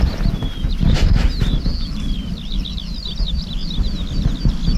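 A small bird singing a fast run of high chirps over a low outdoor rumble, with a couple of knocks in the first second and a half.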